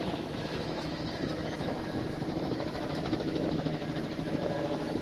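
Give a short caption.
A steady low rumble, like a vehicle or engine running at a distance, with wind on the microphone.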